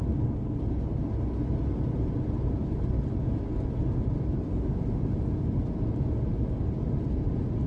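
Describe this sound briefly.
Steady engine and tyre road noise of a car cruising at highway speed, heard from inside the cabin.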